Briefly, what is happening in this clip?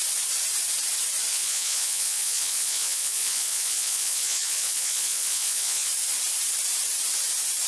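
Gravity-feed airbrush spraying a gloss clear coat.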